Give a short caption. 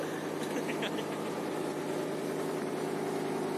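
A fishing trawler's inboard diesel engine running steadily under way, a constant even drone with no change in speed.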